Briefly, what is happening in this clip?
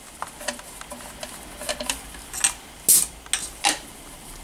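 Light handling noises of a compression tester.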